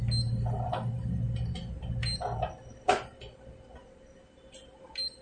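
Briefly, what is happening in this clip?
Buttons on a Canon imageRUNNER copier's control panel being pressed: a series of sharp clicks, several with a short high beep.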